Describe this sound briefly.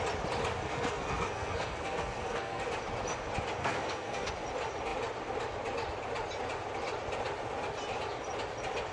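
BR Class 24 diesel locomotive D5061 pulling a train away, its Sulzer six-cylinder diesel engine running under power with a steady drone and the clatter of wheels over the rails. The sound fades slowly as the train draws away.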